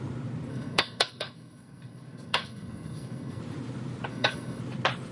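Sharp taps of writing on a board, about six in irregular bunches, over a steady low room hum.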